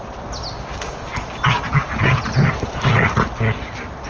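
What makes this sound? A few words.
dog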